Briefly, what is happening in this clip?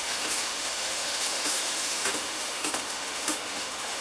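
Chopped tomatoes frying in butter in a steel kadai while a spatula stirs them, scraping and clicking against the pan.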